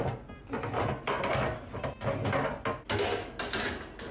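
Pots and pans clattering and knocking against each other as someone rummages through a low kitchen cupboard for a pan, with a cupboard door bumping.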